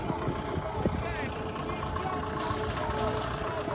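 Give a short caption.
Indistinct voices of people talking outdoors over a steady vehicle engine hum.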